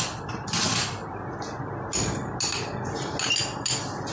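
Glass bowls clinking and knocking together in a series of short, sharp taps, most of them in the second half, as chopped green chillies are tipped and knocked out of a small glass bowl onto minced meat in a larger glass dish.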